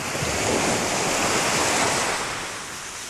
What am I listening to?
Soundscapes > Nature
250814 083954 PH Tingloy lagoon atmosphere binaural
Tingloy lagoon beach atmosphere (binaural, please use headset for 3D effects). I made this recording in the morning, at a small beach, near a place called The Lagoon by the inhabitants, on the western coast of Tingloy, a small island in Batangas Province, in the Philippines. One can hear gentle waves and wavelets lapping the shore, and some birds in the background. Recorded in August 2025 with a Zoom H5studio and Ohrwurm 3D binaural microphones. Fade in/out and high pass filter at 60Hz -6dB/oct applied in Audacity. (If you want to use this sound as a mono audio file, you may have to delete one channel to avoid phase issues).
ambience, atmosphere, island, sea, seaside, Tingloy